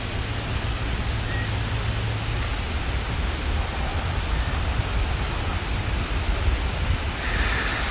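Steady high insect trilling over a low rumble, as of light wind on the microphone. A few brief higher-pitched calls join in near the end.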